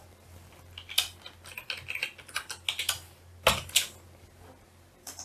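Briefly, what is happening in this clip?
Typing on a computer keyboard.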